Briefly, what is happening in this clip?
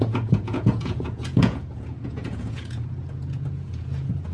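Screwdriver driving screws into a steel PC case to fasten a power supply in place: irregular small metallic clicks, taps and scrapes.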